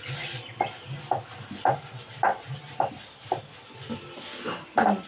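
Wooden rolling pin rolling out a roti on a wooden board, clacking about twice a second with the back-and-forth strokes.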